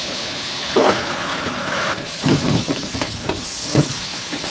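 Harley-Davidson tour pak trunk being set down and pressed onto its rear mounting rack: a sharp clunk about a second in, a short cluster of knocks and rattles in the middle, a click, and another sharp clunk near the end.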